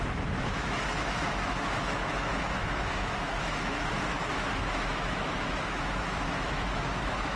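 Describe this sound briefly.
Steady rushing outdoor background noise, with wind buffeting the microphone in an uneven low rumble.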